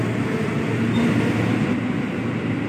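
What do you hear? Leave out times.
Electric commuter train (KRL Commuter Line EMU) at a station platform.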